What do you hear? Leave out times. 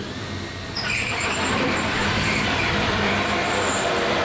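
Cordless drill with a hole cutter spinning up.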